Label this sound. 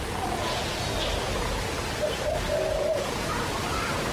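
dove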